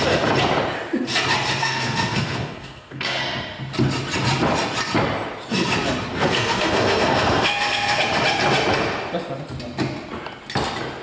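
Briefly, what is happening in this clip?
Hacksaw cutting through a metal box-section bar clamped in a bench vise: loud scraping strokes in long runs.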